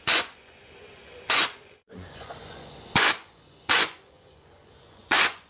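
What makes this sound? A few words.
radiator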